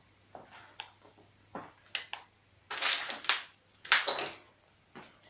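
Footsteps crunching and scuffing on grit and debris on the floor of an abandoned railway carriage: a scatter of short crunches and clicks, the loudest about two and a half and three and a half seconds in.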